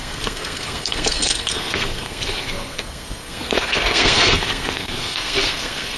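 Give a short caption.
A large dog moving about and being handled.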